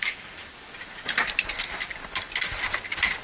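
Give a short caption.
Small metallic clicks and clinks from hands and tools working a brass ball valve and braided hose fitting on water-source heat pump piping. They come in several bursts of rapid ticks with quiet gaps between.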